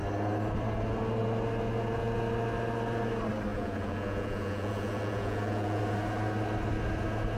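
Vespa scooter's single-cylinder engine running at a steady cruising speed, its note climbing slightly in the first few seconds and then holding.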